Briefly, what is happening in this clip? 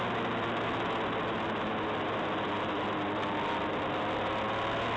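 TM KZ10C 125cc two-stroke shifter kart engine running hard under the onboard camera, loud enough to overload the microphone, its pitch wavering and slowly climbing through the corner. Other karts' two-stroke engines run close by.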